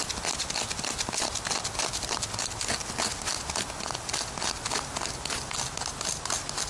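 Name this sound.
stone scraper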